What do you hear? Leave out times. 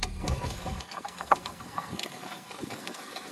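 Maruti Suzuki Alto driving on a rough dirt track, heard from inside the cabin: a low engine hum with knocks and rattles.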